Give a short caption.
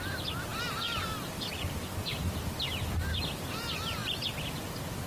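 Several birds calling at once: quick chirps and short whistled notes overlapping throughout, over a low steady rumble.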